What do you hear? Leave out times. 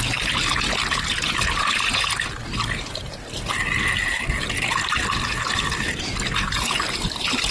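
Premixed engine coolant pouring from a plastic gallon jug through a funnel into a mini excavator's radiator, refilling the drained cooling system.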